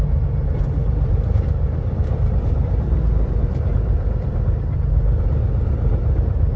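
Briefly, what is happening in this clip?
Farm tractor engine running steadily under way, heard from inside the cab as a loud low drone with rattle.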